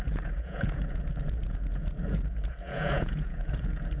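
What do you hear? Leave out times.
Trek Remedy 8 full-suspension mountain bike ridden fast over a dirt singletrack: a steady low rumble of tyres and wind, with frequent rattles and knocks as the bike goes over rough ground.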